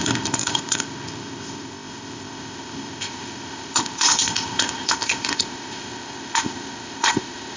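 Typing on a computer keyboard: quick runs of keystrokes, a pause of a few seconds, another run, then two single clicks near the end.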